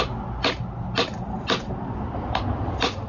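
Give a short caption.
Hammer striking a socket held against a U-joint bearing cap in a drive shaft yoke, driving the cap out.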